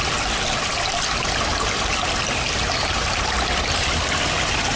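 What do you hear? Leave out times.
Steady rush of running water from a small stream, even throughout with a few faint ticks.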